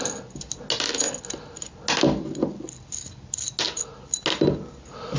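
Small metal parts being handled: the WorkBee height reference plate and its bolts, giving a handful of light, irregular clicks and clinks.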